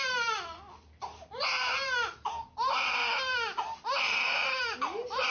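Newborn baby crying in a series of about five wails, each about a second long, with short breaths between them.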